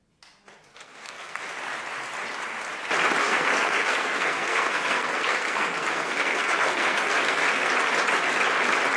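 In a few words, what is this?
applause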